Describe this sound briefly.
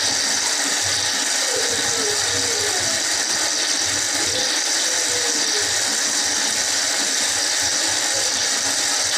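A toothbrush scrubbing teeth, a rough back-and-forth rasping, over the steady hiss of water running from a bathroom tap.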